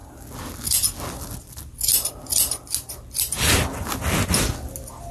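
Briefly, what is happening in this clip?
Grooming scissors snipping the fur around a Shih Tzu's paw: a long string of short, crisp metal snips at uneven intervals, with a couple of brief stretches of softer rustling.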